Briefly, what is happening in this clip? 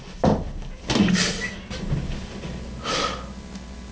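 A man breathing hard in short gasps and exhales.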